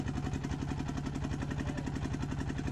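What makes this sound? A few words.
engine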